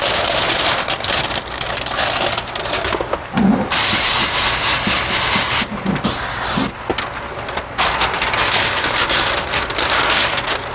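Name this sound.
water sprayer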